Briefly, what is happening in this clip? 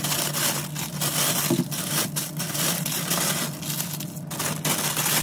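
Thin plastic shopping bag and cellophane bagel wrappers rustling and crinkling as the bag is opened and wrapped bagels are taken out onto a counter.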